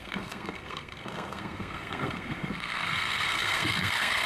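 Cement topping powder poured into a pail of water with light scraping and ticks, then a handheld paddle mixer drill starts about three seconds in and speeds up, its motor running louder as it stirs the mix.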